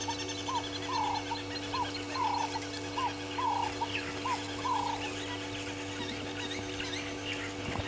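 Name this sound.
animal call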